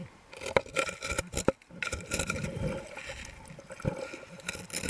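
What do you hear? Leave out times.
Muffled water sloshing and bubbling, heard with the microphone under shallow seawater, broken by irregular knocks.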